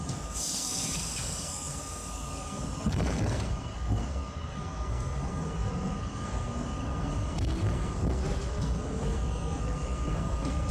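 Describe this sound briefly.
R32 subway car pulling out of a station.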